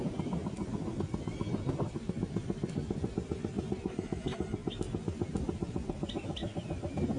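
A small engine running with a rapid, even chugging. A few short, high bird calls sound over it in the second half.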